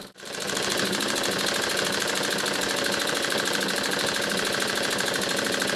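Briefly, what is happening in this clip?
Stuart Models single-cylinder oscillating engine running on compressed air, with a fast, even rhythm of exhaust puffs and clicking from the oscillating cylinder.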